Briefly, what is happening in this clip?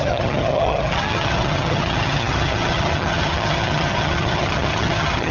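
A large vehicle's engine idling steadily with a low hum, with faint voices in the background.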